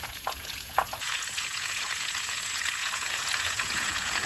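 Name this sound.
frying pan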